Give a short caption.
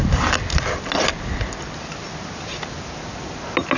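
Large knife cutting catfish on a wooden cutting board: irregular sharp knocks of the blade striking the board, with a few longer scrapes of the blade along the wood.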